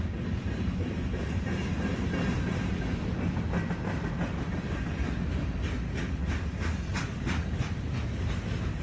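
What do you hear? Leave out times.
Freight train of tank cars, flatcars and boxcars rolling past close by: a steady rumble of steel wheels on rail, broken by recurring runs of clicking as the wheel sets cross rail joints.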